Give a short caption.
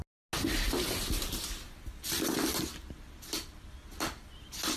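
A bearded dragon's claws scraping and tapping on a mirror.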